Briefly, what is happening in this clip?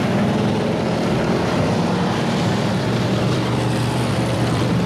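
Several Rusty Bolt class dirt-track stock cars racing, their engines running loud and overlapping, the pitches rising and falling as the cars go around the track.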